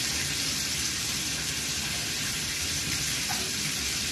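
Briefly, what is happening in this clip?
A shower running behind a curtain.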